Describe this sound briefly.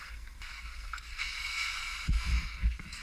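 Skis scraping and hissing over snow through a run of turns, with wind rumbling on the camera's microphone and sharp knocks of skis or poles. The scraping comes in two long stretches with a quieter pause between them.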